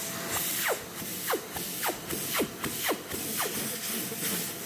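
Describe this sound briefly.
phs Airstream Vitesse hand dryer blowing at full speed with a steady motor whine. The air noise surges several times as hands move in the airflow.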